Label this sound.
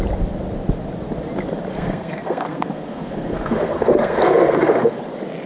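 fish splashing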